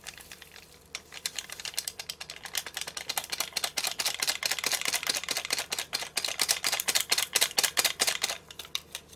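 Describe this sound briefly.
Instant-noodle seasoning sachet crinkling and crackling in rapid small clicks as it is squeezed and scraped out over the noodle cup.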